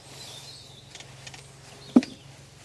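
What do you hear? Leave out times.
Sharp clicks and knocks from metal tin lids being pried off and handled.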